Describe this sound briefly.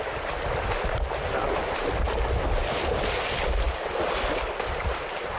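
Shallow river riffle rushing over stones.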